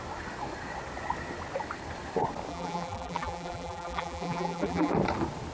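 A single knock, then a cluster of knocks and thuds about four and a half seconds in, as a hooked fish is lifted from the water and brought against the side of an inflatable boat. Under them is a steady hiss of wind on the microphone.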